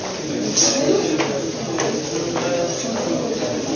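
Indistinct chatter of people talking, too unclear to make out the words.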